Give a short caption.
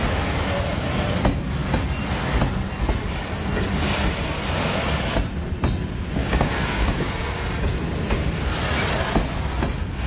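Wagons of a loaded freight train rolling past: a steady rumble of steel wheels on rail, broken by frequent irregular clicks and clanks.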